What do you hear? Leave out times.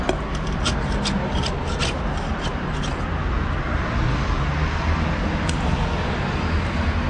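Steady outdoor street ambience with a low traffic rumble.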